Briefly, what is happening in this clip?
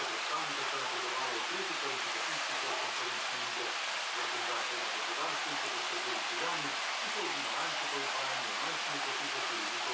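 A steady rain-like hiss with indistinct voices talking in the background throughout.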